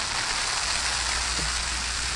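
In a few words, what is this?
hiss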